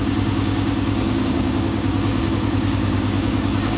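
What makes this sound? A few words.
diesel engine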